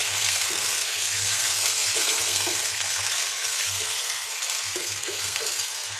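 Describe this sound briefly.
Raw chicken pieces sizzling steadily in hot oil with sliced onions in a non-stick wok. A wooden spatula stirring them gives a few faint knocks and scrapes.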